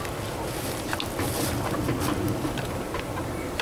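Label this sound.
ambience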